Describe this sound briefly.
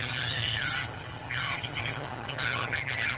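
Steady low drone of engine and road noise inside a pickup truck's cabin while driving at highway speed, with thin-sounding voices coming and going over it.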